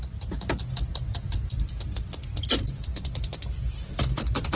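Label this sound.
fingernail tapping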